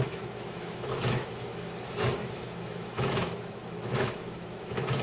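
Handheld crank can opener cutting around the lid of a metal can, a short grinding click about once a second with each turn of the key.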